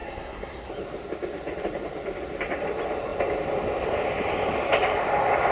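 Siemens Desiro diesel multiple unit approaching on curved track, its running noise growing steadily louder, with scattered sharp clicks of the wheels on the rails.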